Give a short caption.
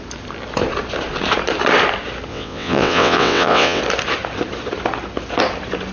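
A small cardboard box being torn open by hand: crinkling with irregular sharp rips and crackles.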